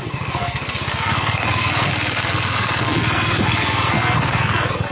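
A small motorcycle engine running with a rapid, even low pulse, growing louder from about half a second in and easing off near the end, with tyre hiss on the wet road.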